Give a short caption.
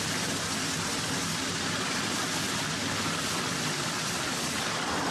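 Car driving slowly along a wet, slushy street: a steady hiss of tyres and road noise.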